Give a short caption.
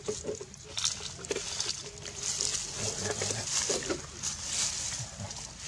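Dry leaf litter rustling and crackling in irregular bursts as macaques and a hand move through it.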